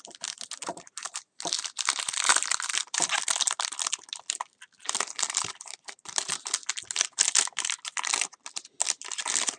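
Clear plastic wrapper of a 2015 Topps Strata football card pack crinkling as it is torn open and handled, in several stretches of crackling with short pauses between.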